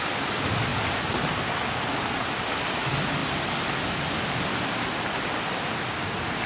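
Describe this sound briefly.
Heavy rain falling steadily, an even hiss, with a few brief low rumbles now and then.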